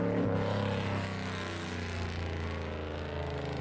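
Pickup race truck's engine running as it cruises past on a slow victory lap, its pitch dropping about half a second in and then holding steady.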